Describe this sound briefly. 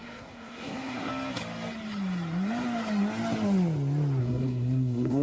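Rally car engine coming up loud at speed.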